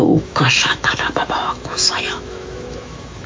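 A woman's voice trailing off into whispered words and breaths, then fading to quiet room tone over the last second or so.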